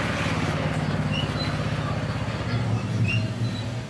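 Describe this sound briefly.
Small motorcycle engine running steadily.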